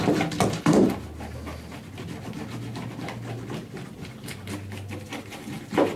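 Magnepull wire-pulling wand's magnet sliding and scraping over a drywall panel, with small clicks, as it drags the magnet inside the wall down toward the opening; a single sharp thump about a second in.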